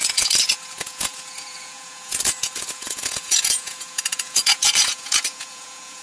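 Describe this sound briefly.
Small steel bolts and washers clinking in the hands and against thin sheet-metal stand panels as they are fitted. The clicks come in irregular clusters, with short pauses between them.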